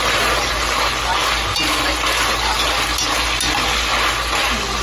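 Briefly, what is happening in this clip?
Beef and bacon chunks sizzling as they brown in an enameled pot, stirred and turned with metal tongs that click and scrape against the pot many times.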